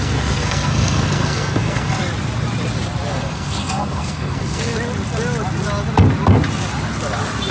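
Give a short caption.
Steady hum of road traffic with background chatter of voices, broken by sharp knocks.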